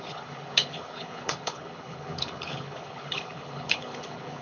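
Eggs being cracked open over a bowl: about eight light, sharp clicks and taps at irregular intervals, from the shells being tapped with a steel spoon, broken apart and set down.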